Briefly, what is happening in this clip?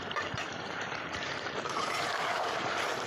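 Lid lifted off a cooking pot of chicken.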